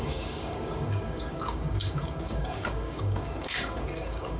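Eating by hand: wet chewing and mouth clicks, with fingers working rice and fish on a steel plate. Short scattered clicks, with one sharper click about three and a half seconds in.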